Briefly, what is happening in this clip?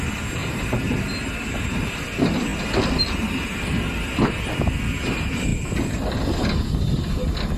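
Locomotive running along the line, heard from its footplate: a steady rumble with wind on the microphone and a few sharp clicks from the rail joints.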